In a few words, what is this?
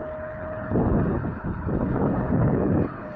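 wind noise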